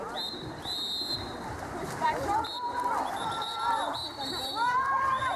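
Spectators shouting and cheering, with a referee's whistle blown in several short, high blasts from about half a second in.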